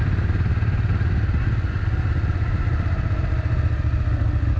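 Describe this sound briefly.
Suzuki Intruder VS800's V-twin engine running steadily under way, its pitch gently rising and falling with the throttle.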